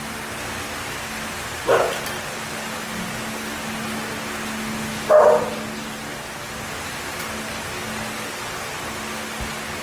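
A dog barks twice, once about one and a half seconds in and again, louder, past the middle, over a steady low hum.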